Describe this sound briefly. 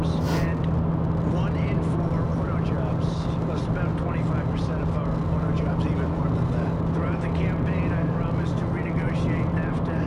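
Steady engine and tyre drone inside a car cabin while driving at road speed, with a constant low hum.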